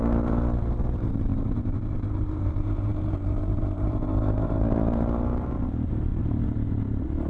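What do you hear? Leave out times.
Motorcycle engine running under way, its pitch rising and falling several times as the throttle is opened and eased off, over a steady low rumble.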